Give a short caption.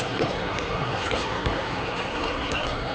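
Heat gun running steadily, its fan blowing hot air onto a laptop's metal keyboard backplate with a low motor hum, while scattered light clicks and taps sound now and then.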